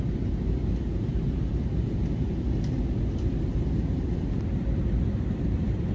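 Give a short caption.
Steady engine and airflow rumble inside the cabin of an Airbus A320-200 in descent toward landing.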